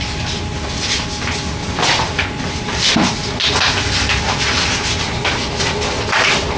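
Sheets of an old handwritten paper letter being handled: a few short rustles and clicks, about two seconds in, a cluster a second later, and one more near the end.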